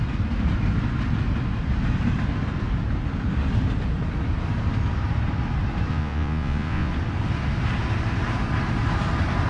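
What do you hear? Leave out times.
Freight train rolling past, a steady low rumble of railcar wheels on the rails with some clickety-clack.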